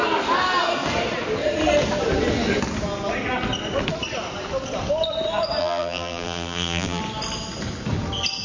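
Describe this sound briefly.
A basketball bouncing on a wooden gym floor during a game, with sneakers squeaking in short high-pitched chirps and players calling out. All of it echoes around a large gym hall.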